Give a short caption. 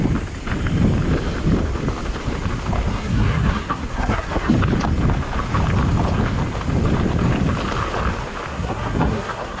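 Wind buffeting the action camera's microphone while a Pivot Firebird mountain bike rolls over loose gravel and rock, its tyres crunching and the bike rattling.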